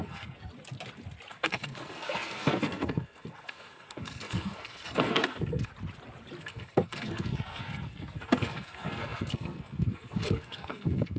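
Wind buffeting the microphone and water lapping against a small boat's hull, with irregular knocks and thuds from handling on board as a fish is hauled in on a handline.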